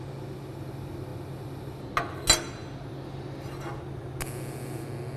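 Two sharp metallic clinks close together, metal knocking on the steel welding table, over a steady low hum, with a short hiss near the end.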